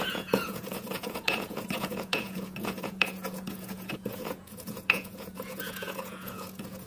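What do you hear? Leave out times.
Stone pestle (ulekan) grinding and scraping chili, shallot and garlic paste in a volcanic-stone cobek mortar, with irregular clicks and taps of stone on stone as the paste is worked smooth. A steady low hum runs underneath.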